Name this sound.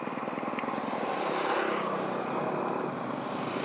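motor vehicle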